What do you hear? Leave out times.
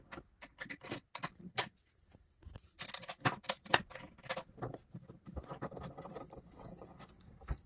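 Allen key clicking and scraping against metal bolts as they are turned into a wooden baby cot frame.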